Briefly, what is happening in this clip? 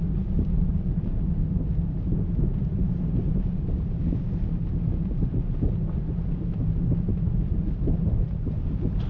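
Steady wind buffeting an open camera microphone during parasailing, heard as a continuous low rumble.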